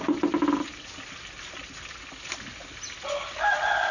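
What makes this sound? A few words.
rooster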